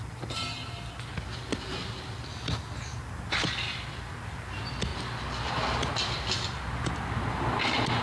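A small hatchet chopping into dry dirt and grass: about ten sharp blows at an uneven pace, some in quick pairs, the loudest about two and a half seconds in.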